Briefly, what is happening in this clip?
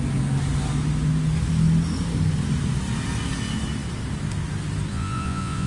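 Road traffic.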